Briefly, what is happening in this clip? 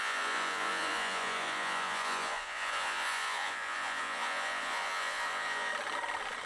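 Cordless reciprocating saw running steadily as it cuts away the plastic edging around a concrete slab.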